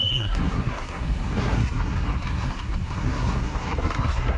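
Wind buffeting the camera microphone of a mountain bike ridden fast down a dirt trail, with tyre noise and the bike's rattle underneath. A brief high-pitched squeal sounds about a quarter second in.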